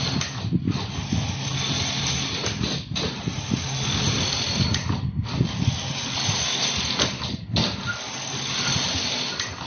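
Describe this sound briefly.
DC-motor-driven knitting machine carriage running back and forth across the needle bed at its highest speed setting, a steady mechanical hum with fine clatter and hiss.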